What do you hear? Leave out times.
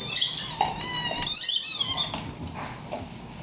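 Dog at play making bursts of quick, wavering high-pitched squeals and whines.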